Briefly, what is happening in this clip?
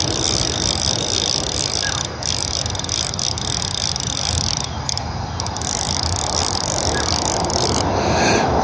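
Insects, crickets or similar, chirring in a steady high-pitched band that starts and stops abruptly several times, over a soft outdoor hiss.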